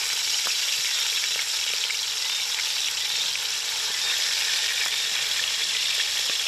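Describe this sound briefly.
Whole seasoned lionfish frying in very hot oil in a metal pan.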